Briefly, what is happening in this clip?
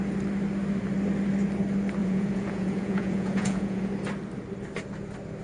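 Steady drone of a stationary Jayakarta Premium passenger train standing at the platform: an even engine-like hum with a held pitched tone.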